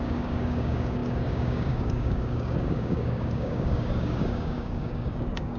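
Boat engine running with a steady low hum, with wind buffeting the microphone. The hum drops out for a few seconds midway and then comes back.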